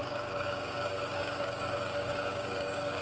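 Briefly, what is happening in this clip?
Small milling machine running.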